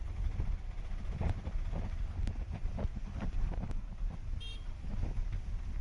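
Loud, dense low rumble of cyclone rain and wind buffeting the microphone, with scattered sharp knocks. A brief high-pitched horn toot sounds about four and a half seconds in.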